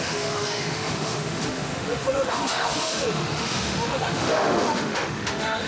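Busy street background: steady traffic noise with people's voices talking nearby, and a few short knocks near the end.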